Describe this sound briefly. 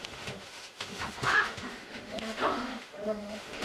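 Cocker spaniel puppies vocalising as they play-fight.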